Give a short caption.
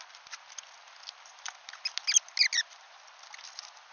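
Light metallic clicks, knocks and short squeaks of metal frame tubing and fittings being handled and fitted together, scattered irregularly.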